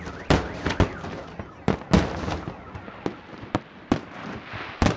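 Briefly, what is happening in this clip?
Aerial firework shells bursting in rapid succession.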